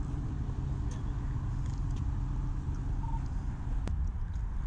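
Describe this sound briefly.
A car driving by on the road.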